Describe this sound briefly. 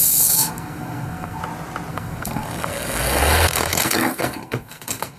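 Small DC hobby motor spinning a CD that is not glued to its crown, the whir swelling as it speeds up.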